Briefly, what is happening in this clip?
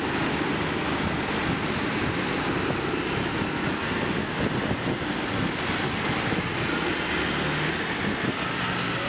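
A procession of farm tractors and a backhoe loader driving past one after another, their diesel engines running, the engine pitch rising and falling as each one goes by.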